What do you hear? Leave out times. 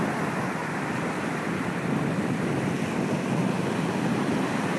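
Ocean surf breaking and washing up a sandy beach: a continuous rush that swells and eases slightly as successive waves come in.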